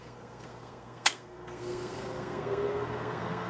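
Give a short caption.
Early-1950s Schwitzer-Cummings Fresh Air Maker 12-inch box fan.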